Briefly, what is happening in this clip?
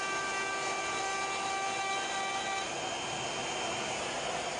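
CNC router spindle cutting into wood on a Romaxx WD-1 CNC machine: a steady high whine over the rush of the dust-collection vacuum.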